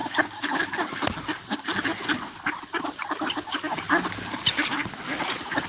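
A flock of mallard ducks quacking and chattering as they feed, over a dense run of many short clicks.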